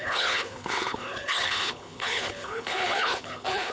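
One-week-old Yorkie poo puppy crying while being held up in a hand: a string of short, high-pitched squeals and whimpers that rise and fall in pitch, repeating throughout.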